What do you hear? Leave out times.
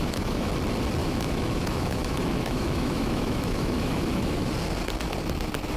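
KTM RC 390 single-cylinder motorcycle riding at speed: steady wind rush over the helmet mixed with the engine's note.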